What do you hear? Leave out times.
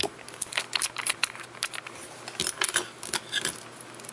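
Long fingernails clicking and tapping on a glass nail polish bottle and its plastic cap as it is handled and stood on a paper towel.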